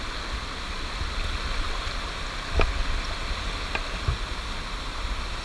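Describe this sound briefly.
Small mountain stream rushing and splashing over rocks in a steady hiss, with a few low thumps along the way.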